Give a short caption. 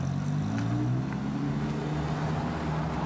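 Audi R8 engine revving and accelerating through the gears, its pitch climbing and dropping again and again.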